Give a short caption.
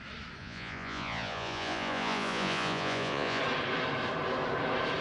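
Radio-controlled model jet making a pass over the field.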